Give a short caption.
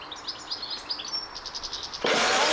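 Cordless drill running steadily under load, boring a hole through the plywood panel at a corner of the marked-out cutout, the entry hole for a jigsaw.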